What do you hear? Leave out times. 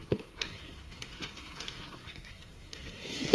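A tree crashing down in dry woods: wood cracking and twigs snapping in scattered bursts.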